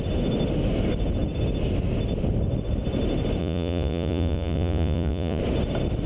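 Wind rushing over the microphone of a camera mounted on a hang glider in flight: a loud, steady, rumbling buffeting with no other clear sound.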